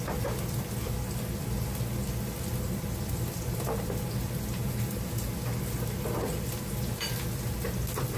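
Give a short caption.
Onions sautéing in an electric skillet, sizzling steadily, with a handful of sharp knife knocks on a cutting board as eggplant is diced.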